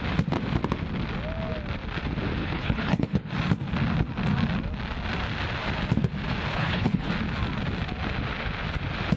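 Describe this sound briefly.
Aerial fireworks display: shells bursting with many sharp bangs at irregular intervals over a steady, dense crackle.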